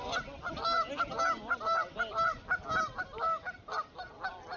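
Canada geese honking in a rapid run of loud calls, several a second, tailing off near the end: defensive alarm honking at a rhino that has come too close to their nest.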